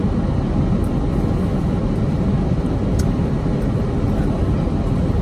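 Steady low rumble inside a parked car's cabin, with a single faint click about three seconds in.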